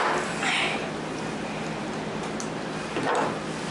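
Wooden spring clothespins being handled and clipped on, giving a sharp clack right at the start, a smaller one just after, and another short clack about three seconds in.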